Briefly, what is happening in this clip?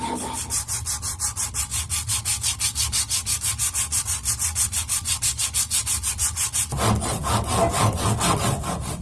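Hand tools worked in repeated back-and-forth strokes on a wooden hammer handle: a rasp shaping the handle.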